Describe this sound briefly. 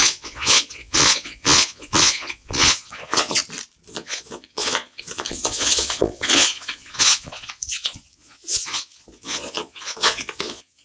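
Close-miked wet chewing and crunching of spicy seafood fried rice, a steady run of small mouth clicks and smacks.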